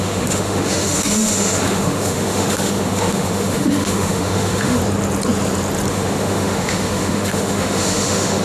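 Close-miked eating sounds: wet chewing and lip smacks with small clicks, one sharper tick about four seconds in. A steady low hum runs underneath.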